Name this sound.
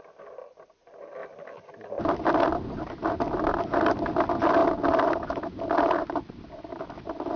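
paintball marker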